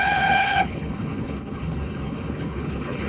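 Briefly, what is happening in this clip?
Bus engine running steadily at highway speed, heard from inside the cabin.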